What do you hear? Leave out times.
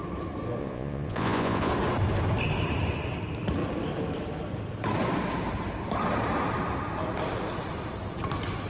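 Badminton rackets striking a shuttlecock in a doubles rally.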